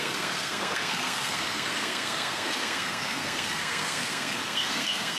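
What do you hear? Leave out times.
Steady street traffic noise from passing cars and motorbikes, with faint voices and a few short high clinks.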